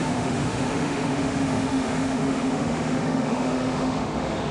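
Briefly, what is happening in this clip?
A pack of dirt super late model race cars' V8 engines running laps together as one loud, steady drone, their pitch slowly rising and falling as the cars circle the track.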